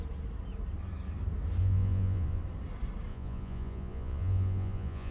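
Pickup truck engine running, heard from inside the cab while the truck rolls along at about 5 mph; its low drone swells three times, about two and a half seconds apart.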